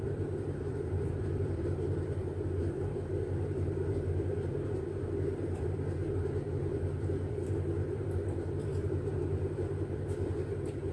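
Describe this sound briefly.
A steady low hum of background room noise, with scattered short clicks and smacks from eating mango slices and picking them out of a bowl by hand.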